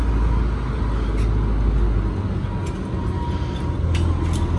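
Low, steady engine rumble, its pitch shifting up a little just over two seconds in, with a few faint clicks.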